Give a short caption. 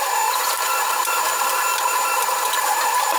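UP Plus 2 3D printer running a print: a steady whine from its stepper motors in several tones, with scattered sharp ticks.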